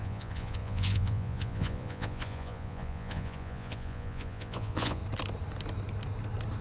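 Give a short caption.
Screwdriver turning the screws out of a car door's inner handle recess: irregular clicks and taps of the metal tool against the screws and plastic trim, with a few louder knocks, over a steady low hum.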